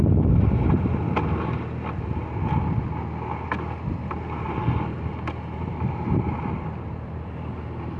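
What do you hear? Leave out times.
A steady engine-like hum runs throughout, with scattered sharp clicks.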